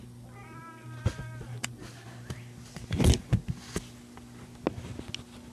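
A pet's short, wavering high-pitched call about half a second in, then a loud sharp knock in the middle and a few fainter clicks, over a steady low electrical hum.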